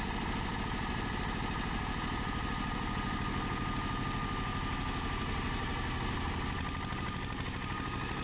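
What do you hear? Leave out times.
Mahindra 235 DI tractor's diesel engine running steadily under load as it pulls a tine cultivator through the soil, with a rapid, even beat.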